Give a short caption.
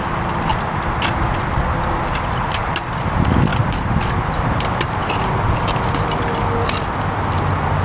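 Wooden exoskeleton suit clacking as its wearer walks: wooden feet knocking on concrete and the metal joint hardware clinking in an irregular run of sharp clicks, with a few louder knocks, over a steady hum.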